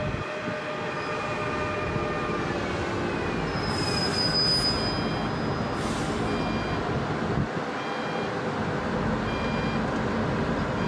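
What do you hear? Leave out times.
DSB ER (IR4) electric multiple unit braking to a stop at the platform, its motor whine falling in pitch.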